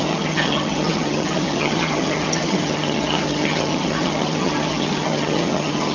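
Steady running-water noise of an aquarium's circulation, with a constant low hum from the pump and a few faint ticks.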